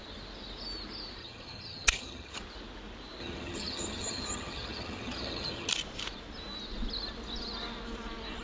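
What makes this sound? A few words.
birds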